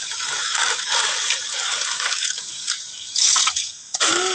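Dry rice vermicelli rustling and crackling as handfuls are pulled apart and dropped into a pot of boiling water, with a louder crackle about three seconds in.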